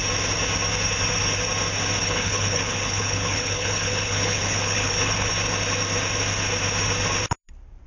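Early-1950s Hercus metal lathe running steadily, its electric motor and belt drive humming with a high whine, while a boring tool cuts into an aluminium hub blank. The sound cuts off suddenly about seven and a half seconds in, leaving quiet with a few faint ticks.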